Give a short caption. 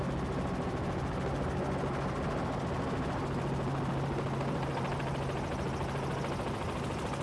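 Helicopter in flight heard from inside its cabin: a steady drone of rotor and engine with a strong low hum.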